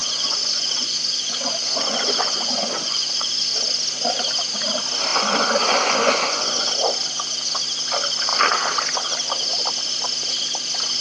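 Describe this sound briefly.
Night-time insect chorus.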